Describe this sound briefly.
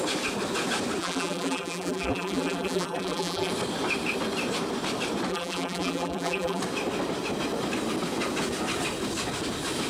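LNER A4 Pacific 'Bittern', a three-cylinder steam locomotive, hauling its train, heard from an open carriage window: a steady loud run of exhaust and rolling coaches with clickety-clack from the wheels on the rail joints.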